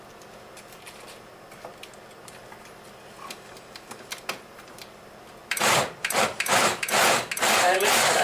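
Stainless countertop blender starting about five and a half seconds in and chopping a jar packed tight with leafy greens, its noise swelling and dipping about twice a second as the blades catch the leaves. Before it starts there are only a few faint clicks and rustles of leaves being pushed into the jar.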